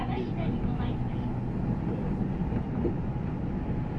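Inside a JR West 225 series 0 electric multiple unit with Toyo IGBT inverter drive running along the line: a steady low rumble from the wheels and running gear on the rails. A voice talks over it in the first second or so.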